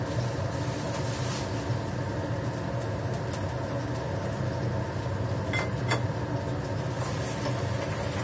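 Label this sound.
tap water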